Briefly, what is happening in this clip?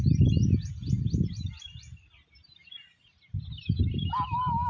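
Birds chirping in quick repeated trills over an open field background.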